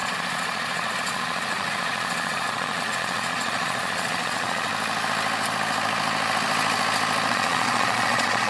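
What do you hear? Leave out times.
Allis-Chalmers ED40 tractor's four-cylinder diesel engine running steadily as it pulls a seed drill across the field, growing gradually louder as the tractor comes closer.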